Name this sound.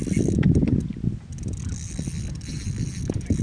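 fishing reel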